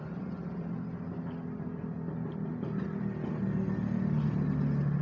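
A motor vehicle's engine running close by: a steady low hum that grows louder and then falls away near the end, as a vehicle passing on the road.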